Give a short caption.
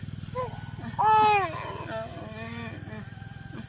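A baby crying and fussing in repeated short bouts.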